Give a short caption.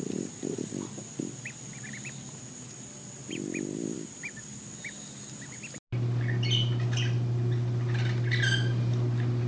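Ducklings peeping faintly: scattered short, high cheeps over near silence.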